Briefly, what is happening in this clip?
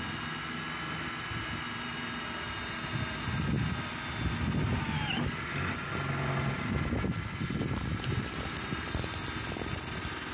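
Cordless drill running under load as its bit bores through a welded metal bracket.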